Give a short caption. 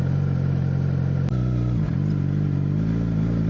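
Suzuki GSX-R sport bike's inline-four engine being started.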